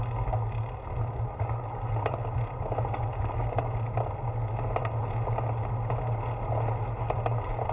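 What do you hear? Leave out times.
Steady rumbling noise of a bicycle rolling over pavement, carried through the handlebar mount into a GoPro Hero 4 in its case, with a constant low hum under it and a few small knocks from bumps in the path.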